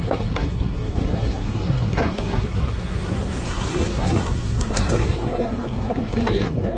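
Steady wind rumble on the microphone aboard an open fishing boat, with a few sharp knocks and men's voices talking in the background from about halfway in.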